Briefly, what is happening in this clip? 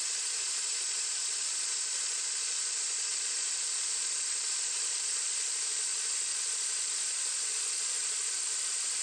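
CNC-converted 9x20 benchtop metal lathe running with its chuck and workpiece spinning: a steady hiss over a faint low hum.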